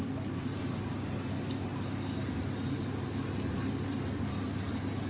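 Aquarium filtration running: a steady low hum with faint water bubbling and small ticks.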